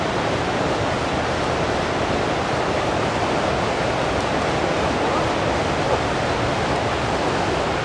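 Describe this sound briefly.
Steady rush of a fast-flowing river's current, an even hiss with no breaks.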